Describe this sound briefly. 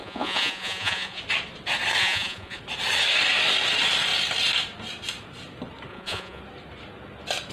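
Rubbing and scraping of objects being handled.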